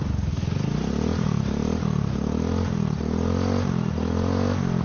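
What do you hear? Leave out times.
Honda PCX150 scooter's 149 cc single-cylinder four-stroke engine running through an Akrapovic aftermarket muffler.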